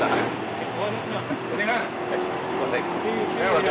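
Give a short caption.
Indistinct background voices, a few short snatches of talk, over a steady hum of room and street noise.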